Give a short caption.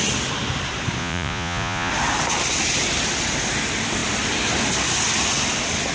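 Traffic on a wet, slushy road.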